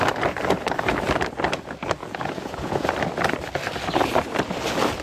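Chopped maize silage rustling and crunching as it is scooped into a basin: an irregular run of scrapes and crackles.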